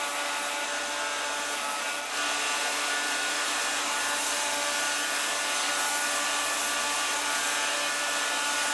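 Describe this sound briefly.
Bench belt sander running with a steady motor whine while a curved wooden canoe yoke is pressed against its narrow vertical belt, the wood rubbing on the abrasive as its edges are shaped.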